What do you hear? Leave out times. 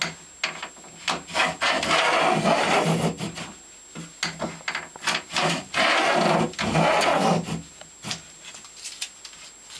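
Stanley No. 72 chamfer plane taking shavings off the edge of a wooden board.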